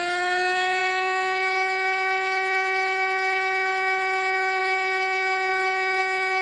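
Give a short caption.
Miniature 3D-printed Federal Signal STL-10 siren, driven by a small 130-size DC motor, sounding its steady alert tone.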